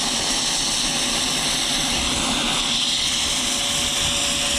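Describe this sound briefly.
DeWalt 38-litre stainless steel wet and dry vacuum running steadily, sucking sugar out of car seat creases through a narrow nozzle attachment.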